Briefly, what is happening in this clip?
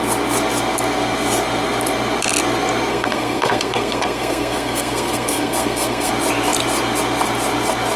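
Small handling sounds over a steady faint hiss: light scratching and ticking from hands working with the lock and tools.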